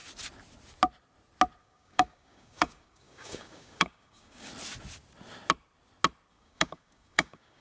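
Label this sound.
wood knocking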